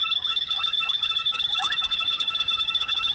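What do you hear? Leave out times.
Night chorus of frogs calling at a waterhole: a steady, high-pitched ringing trill.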